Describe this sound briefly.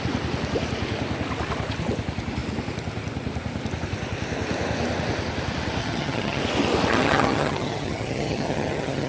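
Small waves washing over a shallow sandy shore: a steady rushing wash that swells louder a few times.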